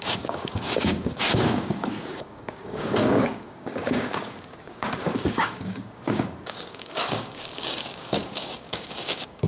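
Packaging being handled: plastic wrap crinkling and rustling, with irregular knocks and scrapes of cardboard and foam as parts are unpacked.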